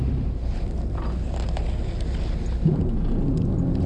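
A fishing boat's engine running steadily while the boat is underway, a continuous low drone. Near the end the drone settles into a steadier, higher hum.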